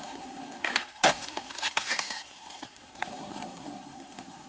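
Skateboard wheels rolling on rough asphalt, broken about a second in by a few sharp wooden clacks of the board's tail popping and the board hitting the ground, then rolling on.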